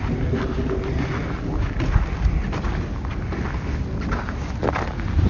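Footsteps walking on a dirt road, irregular soft steps over a steady low rumble.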